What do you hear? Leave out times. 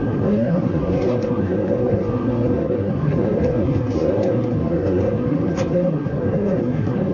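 Airbus A320 cabin noise in flight: a steady jet engine and airflow drone with a held whine.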